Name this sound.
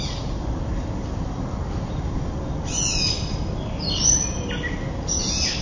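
bird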